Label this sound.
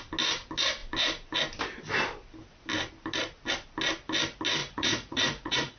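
razor blade scraping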